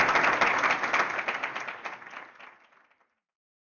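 Audience applauding, a dense patter of many hands clapping that fades and ends abruptly about three seconds in.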